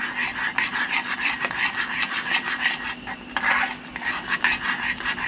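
A spoon stirring thick, wet mashed potato in a small metal saucepan, scraping and squelching against the pan in quick, repeated strokes.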